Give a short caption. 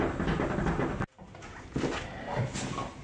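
Paintbrush strokes, the bristles rubbing back and forth on a wall in quick, irregular scratchy passes.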